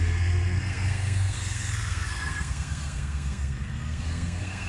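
Cars driving past on the road at a level crossing, with a low engine rumble that is strongest at first and fades away after about a second and a half.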